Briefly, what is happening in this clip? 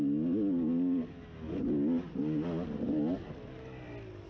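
Off-road dirt bike engine under constant throttle changes, its pitch rising and falling over and over as it revs up and drops back, with brief dips a few times as the throttle is rolled off.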